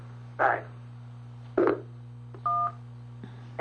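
A single touch-tone keypad beep, the two-tone DTMF tone of the "1" key, lasting about a third of a second, pressed on a phone during voicemail playback. A steady electrical hum runs under it, and two brief clipped voice fragments come before it.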